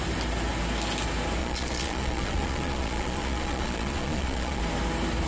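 Steady low hum of electric fans running, with a couple of faint brief rustles about one and one and a half seconds in.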